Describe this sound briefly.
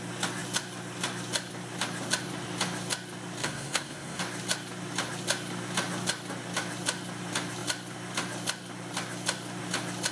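MG transfer taping machine with automatic feeder running, taping sheets as they feed through.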